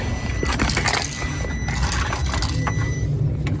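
Handling noise: scattered clicks and rustles of test leads and a probe being moved about on cardboard, over a steady low rumble, with a faint thin high tone that stops about three seconds in.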